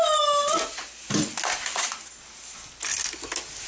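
A drawn-out high whining voice sound for just under a second, then a few sharp knocks and faint clicks from a cardboard box being handled.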